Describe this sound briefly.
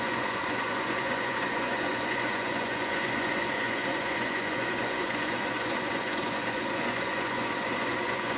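Wood lathe motor running steadily with a constant whine, spinning a snakewood pen blank on its mandrel while it is hand-sanded with sandpaper.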